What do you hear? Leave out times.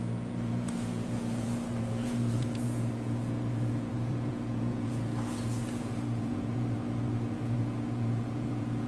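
Hydraulic passenger elevator descending: a steady low hum in the cab that fades as the car comes to a stop.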